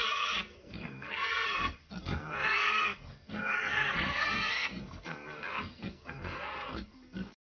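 Piglet squealing while held down for castration: four long, loud, high-pitched screams in the first five seconds, then weaker squeals that cut off abruptly near the end.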